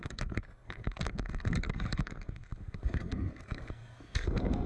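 Camera handling noise: rapid, irregular crackling clicks and scrapes as the camera is moved around, with a louder rumble on the microphone starting a little over four seconds in.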